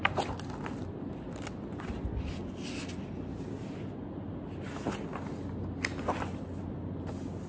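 Pages of a spiral-bound paper notebook being leafed through and turned by hand: a few short rustles and taps of paper over a steady low hum.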